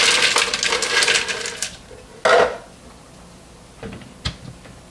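Brown sugar being spooned and scraped from a small bowl into a glass blender jar, a gritty rattling hiss for about two seconds. Then a single sharp knock about two and a half seconds in, the loudest sound, as something is set down, followed by a few faint ticks.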